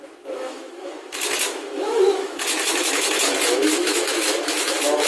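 Rapid runs of camera shutters clicking, several a second, over low voices. A short run comes about a second in, and a longer, denser run starts about halfway through.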